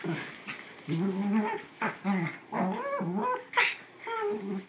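Two dogs play-wrestling, growling and grumbling in short rising and falling bouts, with one short sharp yip a little under four seconds in.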